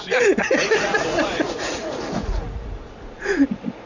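Men's quiet, breathy laughter and gasps that trail off, with one short vocal sound near the end.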